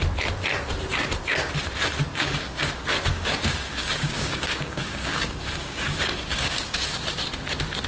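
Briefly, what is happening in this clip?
Disposable gloves rustling and crinkling as hands press and pat soft scone dough into a flat round, with many faint, quick, irregular clicks and soft pats.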